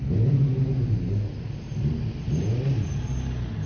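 Street traffic: a passing motor vehicle's engine running loud, its note rising and falling, loudest near the start.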